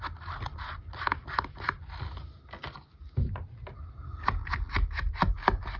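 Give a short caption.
An ink blending tool brushed in quick, repeated strokes over an ink pad and the edges of a paper photo print.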